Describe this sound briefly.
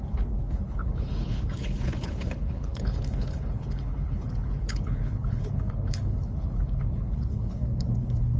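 Close-up chewing and biting of a cheeseburger, with crinkling of its foil wrapper and many small clicks and smacks, over a steady low hum.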